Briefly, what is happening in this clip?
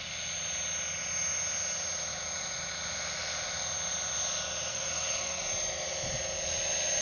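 Radio-controlled scale MD500D model helicopter flying, with rotor chop and a steady high motor whine.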